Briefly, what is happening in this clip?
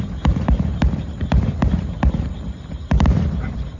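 Aerial firework shells bursting.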